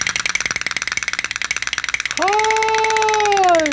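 Clapping from a studio audience, a dense rapid patter. About halfway through, a voice calls out one long drawn-out note that is held and then falls in pitch.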